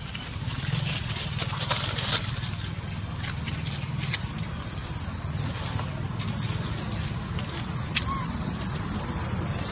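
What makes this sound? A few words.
insects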